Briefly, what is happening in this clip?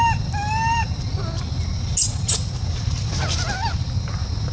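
Infant long-tailed macaque calling: short cries that rise and fall in pitch, in quick runs of two to four, again and again.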